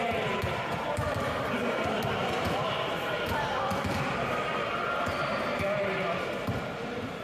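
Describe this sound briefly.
Volleyballs being struck by hand and bouncing on the hall floor: many irregular thuds, with players' voices throughout.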